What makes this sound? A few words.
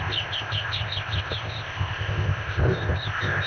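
bird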